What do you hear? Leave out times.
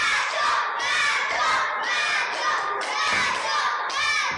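A group of young girls shouting and cheering together, a dense run of overlapping high-pitched cries coming in quick repeated pulses, as if egging on a fight.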